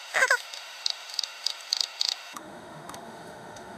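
Tactile push buttons on a DSO138 pocket oscilloscope clicking, about ten short, sharp clicks over two seconds as the timebase is stepped down, with a brief squeak about a third of a second in.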